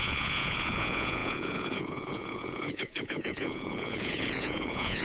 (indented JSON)
{
  "title": "poznan, windy hill district, bathroom - hissing faucet",
  "date": "2012-04-27 10:17:00",
  "description": "the inflow of hot water was shut down today. the faucet was making really strange hissing and gargling sounds. i moved the handle a little bit to get different sounds and dynamics",
  "latitude": "52.44",
  "longitude": "16.94",
  "altitude": "92",
  "timezone": "Europe/Warsaw"
}